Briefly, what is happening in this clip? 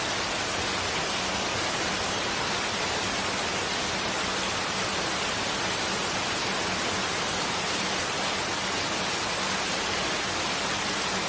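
Steady rain falling, an even hiss that does not change or break.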